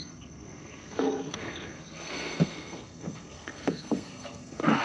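Knocks and rustles of a duck-boat blind being folded down: camouflage-wrapped frame poles and burlap cover bumping against the aluminium boat, with a cluster of the loudest knocks near the end. A steady high drone of insects runs underneath.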